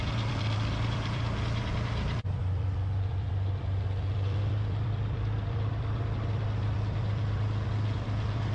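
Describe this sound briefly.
International 1256 tractor's six-cylinder turbo diesel engine running steadily under load, driving a front-mounted Schweiss snow blower, with the rushing hiss of the blower throwing snow.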